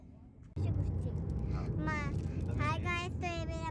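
Steady low road and engine rumble inside a moving car's cabin, jumping abruptly louder about a second in. From about two seconds a person's voice, wavering in pitch, is heard over it.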